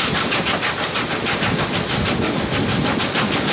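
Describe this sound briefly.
South Australian Railways 520-class 4-8-4 steam locomotive No. 520 running with its train, a steady noise with rapid even beats from the moving train.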